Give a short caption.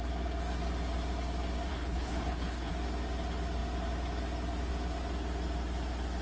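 Profilo Premium-9 front-loading washing machine in its high-speed final spin, the drum running steadily with a deep hum and an even motor whine.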